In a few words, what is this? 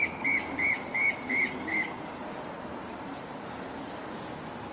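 bird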